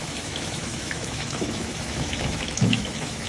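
Breadcrumbed escalope frying in hot oil in a wide pan: a steady sizzle with scattered small crackles and pops. A dull low thump about two and a half seconds in.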